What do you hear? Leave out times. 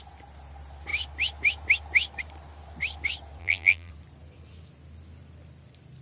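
A young songbird chirping.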